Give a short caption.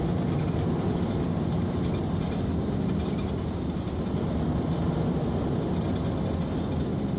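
Cabin noise of a moving LiAZ-5292.22 city bus: steady engine and road noise.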